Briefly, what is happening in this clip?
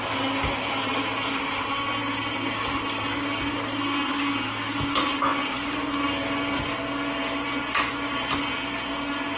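Juico Uno upright slow (cold press) juicer running at its slow 35 rpm, its motor giving a quiet, steady hum as the auger presses produce.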